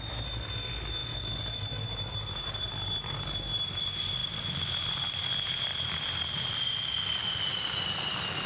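Twin turbofan engines of a MiG-29 on its landing rollout: a steady high whine that slowly falls in pitch over a low engine rumble as the jet rolls past.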